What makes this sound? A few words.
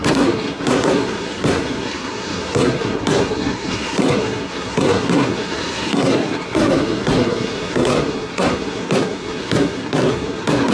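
fireworks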